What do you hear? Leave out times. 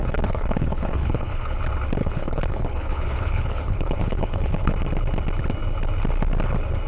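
Rotax 912 ULS four-cylinder boxer engine and propeller of an Aeroprakt A22LS Foxbat ultralight running steadily, heard from inside the cockpit.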